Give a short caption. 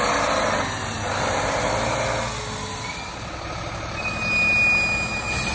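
Mack LEU garbage truck with a McNeilus Autoreach automated side-loader arm.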